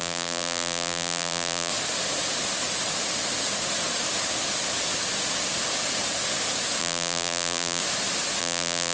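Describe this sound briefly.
Waterfall pouring over a rock ledge into a pool: a steady, loud rush of falling water.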